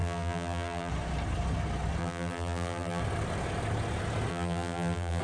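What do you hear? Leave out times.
Cummins KT450 inline-six diesel of a 1981 International Transtar 4300 Eagle truck idling steadily.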